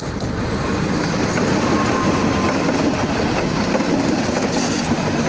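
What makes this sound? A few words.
train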